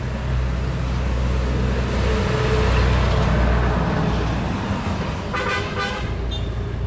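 A cement mixer truck passes on the road, its engine running with a steady low hum and its road noise building to loudest around two and a half to three and a half seconds in. About five and a half seconds in, a vehicle horn gives a short blast.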